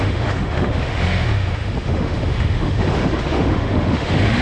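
Wind buffeting the microphone over the steady low drone of a KTM 390 Adventure's single-cylinder engine while riding, with a short rising tone near the end.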